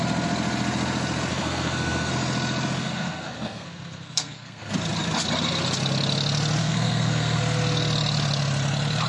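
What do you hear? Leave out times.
John Deere 5045 D tractor's three-cylinder diesel engine running steadily while the tractor pushes and levels soil with a front dozer blade.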